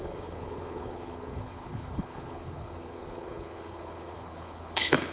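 One shot from an 80 lb pistol crossbow at a foam block target, heard as a sharp double snap about five seconds in, over a steady low background hum.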